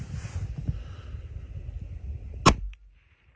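A single rifle shot from a .300 Winchester Magnum, nearly two and a half seconds in, sharp and by far the loudest sound. It is preceded by a low steady rumble on the microphone and dies away quickly.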